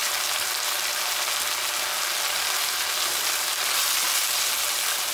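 Vegetables and sauces sizzling in a hot frying pan: an even hiss with faint crackles.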